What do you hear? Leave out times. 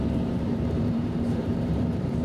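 Steady cabin noise of an Airbus A321 in flight: the drone of its jet engines and the rush of air over the fuselage, with a constant low hum.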